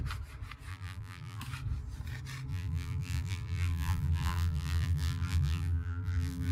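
Microfiber towel rubbing hazed wax off a boat's metal-flake finish in quick, repeated wiping strokes. A low steady hum comes in about two and a half seconds in.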